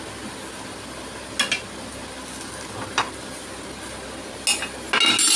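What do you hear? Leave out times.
Stainless steel pots, lids and a ladle clinking and clattering while food is served into a steel tiffin lunch box: a few separate clinks.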